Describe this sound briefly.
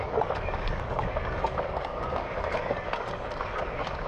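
Golf cart rolling over grass: a steady low rumble with frequent small knocks and rattles as it moves.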